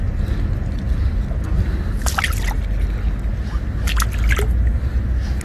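Crucian carp being released by hand into shallow river water: several short splashes and drips as it goes in and swims off, over a steady low rumble of wind on the microphone.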